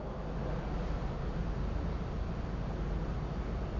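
Steady low rumbling background noise with no distinct events, heaviest in the bass.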